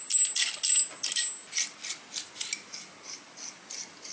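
Small metal clicks and clinks as a steel nut is picked up and spun by hand onto an M6 threaded bolt, against a washer and a steel collet. The clicks come thick and sharp at first, then thin to faint ticks about three a second.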